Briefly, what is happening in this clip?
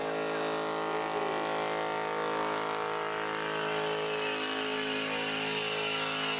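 A car doing a tyre-smoking burnout.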